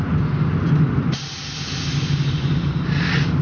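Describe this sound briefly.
Passenger train running, heard from inside the carriage.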